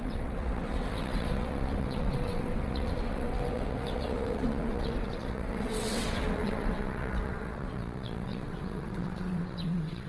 In front of the temple, Traffic Sound, Birdsong sound, Small village
Sony PCM D50+ Soundman OKM II
Yilan County, Taiwan, 26 July 2014, 14:03